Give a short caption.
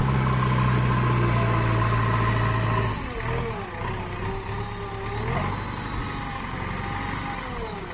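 JCB 3DX backhoe loader's four-cylinder diesel engine running under load as it pushes soil with the front bucket, growing steadily louder as the machine comes closer.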